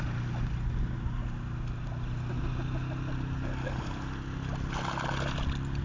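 Water splashing and sloshing as a basset hound paddles through river water, over a steady low rumble. There is a louder burst of splashing about five seconds in.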